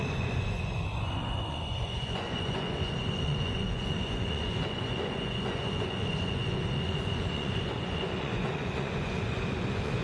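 New York City subway train running into the station alongside the platform: a steady heavy rumble of wheels on rail with a high, steady whine on top, which steps slightly up in pitch about a second in and drops back near the end.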